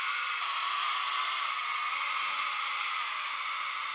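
Small electric motors of an RC tracked skid steer running steadily, a whir with a thin high whine that sets in about half a second in and a second whine joining near the middle.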